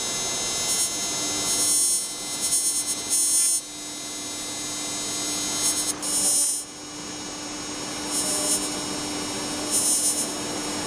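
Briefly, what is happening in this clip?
Spark probe of a PMI-MASTER Pro mobile optical emission spectrometer buzzing steadily as it sparks on a 6061 aluminium sample during a material-identification test, with short dips as it passes through its preburn and measuring stages.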